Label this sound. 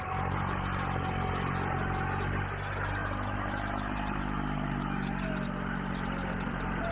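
tractor engine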